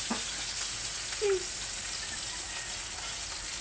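Fish sizzling as it fries in hot oil in a pan, a steady hiss, with a faint click about a third of a second in and a brief short sound about one and a half seconds in.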